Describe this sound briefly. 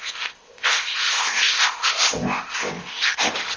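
A small hand brush scrubbing wet leather in quick back-and-forth strokes.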